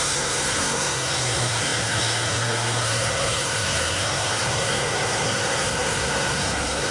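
A Sumo 355 mm (14-inch) abrasive cut-off saw with a copper-wound motor, its disc grinding through a thick Y-section steel bar. A loud, steady motor whine runs under a harsh grinding hiss, and the whine sinks slowly in pitch as the disc is pressed into the cut.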